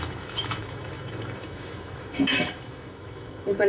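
Metal ladle stirring payasam in an iron kadai, clinking and scraping against the pan, with sharp clicks as cashews are tipped in from a bowl at the start. There is one louder clatter about two and a half seconds in.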